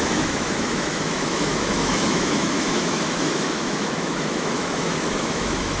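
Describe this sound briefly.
Sea surf washing and breaking over coastal rocks, a steady rush of noise.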